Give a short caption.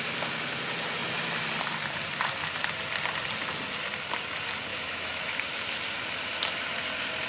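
School bus engine running as the bus approaches, growing gradually louder.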